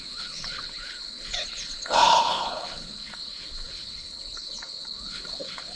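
Wild birds calling in short whistled notes over a steady high-pitched drone, with one short, louder noisy burst about two and a half seconds in.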